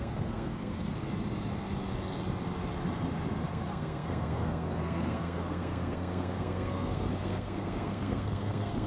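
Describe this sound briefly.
Cruiser motorcycle engine running under way, heard from the rider's seat with wind rushing over the microphone.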